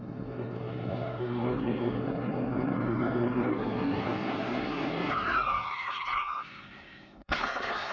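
Car engine revving and accelerating, its pitch climbing, then tyres squealing about five seconds in. A sudden loud sound cuts in near the end.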